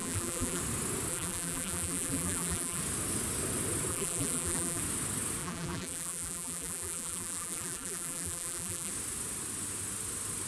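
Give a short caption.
Insects chirring in a steady, high-pitched drone.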